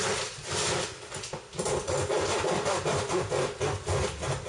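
A knife sawing through a loaf of five-grain sourdough bread with regular back-and-forth strokes that quicken after a short pause, about one and a half seconds in. The knife is not a proper bread knife.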